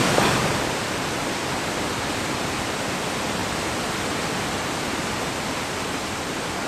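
Waterfall's steady rush of falling water, a constant even hiss, easing slightly near the end.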